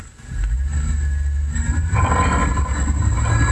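Chevrolet Avalanche pickup under way, heard from under the dash by the brake pedal: a couple of knocks as the phone is pushed into place, then a low steady engine and road rumble. About one and a half seconds in, a rougher buzzing noise joins it and keeps on.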